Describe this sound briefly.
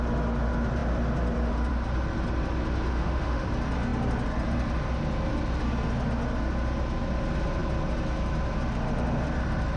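Universal U650 tractor's four-cylinder diesel running steadily under load, heard inside the cab, mixed with the running machinery of the trailed Zmaj-Zemun 223 corn picker during corn harvesting.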